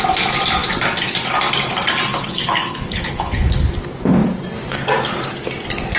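Soaked bulgur wheat and its water poured into a fine mesh sieve, the water draining and dripping into a stainless steel bowl below. There is a brief knock a little past halfway through.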